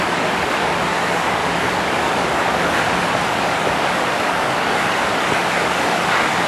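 Multnomah Falls rushing steadily, the water plunging from the cliff into its pool in an unbroken noise of falling water.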